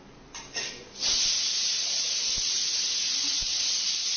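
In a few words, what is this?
hiss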